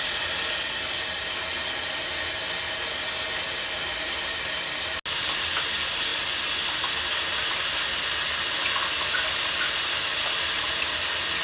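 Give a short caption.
Delta In2ition shower head spraying water onto a tiled wall: a steady hiss of running water.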